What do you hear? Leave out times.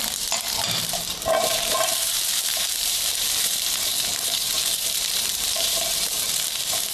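Cubed onion, green capsicum and tomato sizzling steadily in a teaspoon of oil in a non-stick frying pan while being stir-fried. A few louder scrapes and knocks come as the pieces are tossed and stirred.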